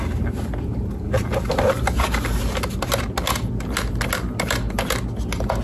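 Irregular light clicks and taps of hands handling and turning over the plastic chassis of a Traxxas Slash RC truck.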